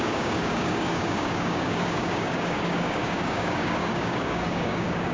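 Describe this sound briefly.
NJ Transit bilevel passenger coaches rolling past at a station platform: a steady rumble of wheels on rail with a low hum.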